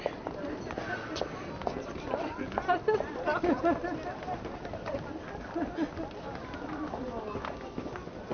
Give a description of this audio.
Berlin Ostkreuz, traffic cross, steps on stairs, station ambience